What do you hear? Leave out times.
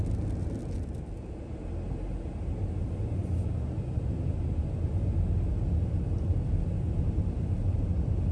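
Car driving on a rain-wet road, heard from inside the cabin.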